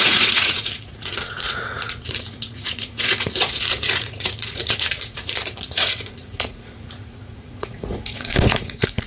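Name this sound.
plastic wrapper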